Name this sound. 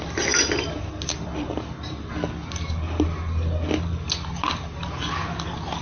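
clay chewing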